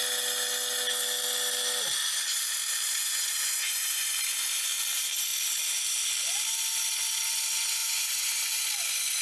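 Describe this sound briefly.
Langmuir Crossfire Pro CNC plasma table with a Razorcut 45CNC torch cutting steel plate: a steady hiss from the plasma arc, with the gantry motors whining up in pitch, holding and dropping again as the torch moves.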